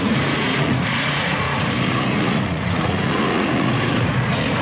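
Several demolition derby pickup truck engines revving and running hard, their pitches rising and falling as the trucks maneuver.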